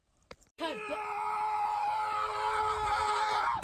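A long, loud wailing cry held at one steady pitch for about three seconds, starting about a second in and cutting off abruptly near the end.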